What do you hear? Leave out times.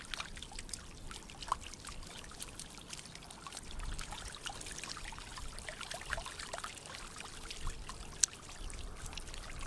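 Catfish thrashing in shallow muddy water, a continual irregular splashing and sloshing with many small sharp slaps.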